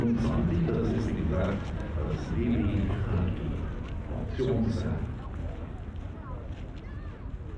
dahlwitz-hoppegarten: galopprennbahn - the city, the country & me: racecourse, courtyard
award ceremony for the forth race ("preis von abu dhabi")
the city, the country & me: may 5, 2013